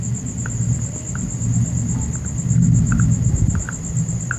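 A cricket trilling steadily in a high, evenly pulsing note, over a low background rumble, with a few faint small ticks.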